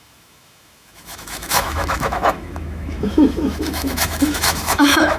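Dead silence for about two seconds, then a cut in to a low room hum with scattered clicks and scraping rustles. Soft voices start to come in about three seconds in.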